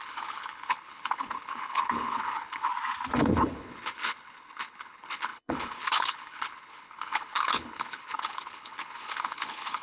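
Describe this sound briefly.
Irregular clicks, light rattles and rustling of hands working electrical cables and wires into a metal breaker panel.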